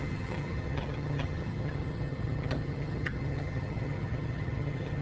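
Steady low hum of running equipment, with a few faint metallic clicks as an adjustable wrench works the flange bolts of a cartridge circulator pump.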